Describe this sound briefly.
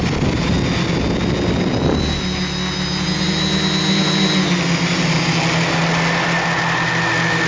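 Quadcopter's electric motors and propellers running in flight: a steady buzz whose pitch rises and falls with the throttle, over a thin, constant high whine. The sound dips briefly a few times as the throttle is cut back.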